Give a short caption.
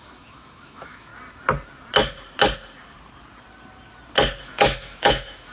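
A chisel-like blade hammered into a green bamboo pole.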